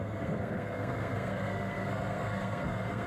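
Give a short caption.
Diesel engines of Peterbilt semi trucks hauling livestock trailers, running steadily as they pass on a gravel road, with wind noise on the microphone.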